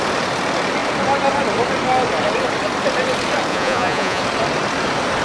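Steady rushing of a flowing river's current, an even noise with no rise or fall.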